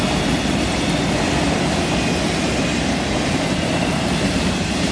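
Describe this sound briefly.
Freight train's autorack cars rolling past, a steady rumble of steel wheels on rail.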